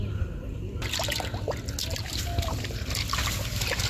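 Hooked fish thrashing and splashing in shallow pond water among water hyacinth as it is dragged toward the bank. Irregular splashes and rustles start about half a second in.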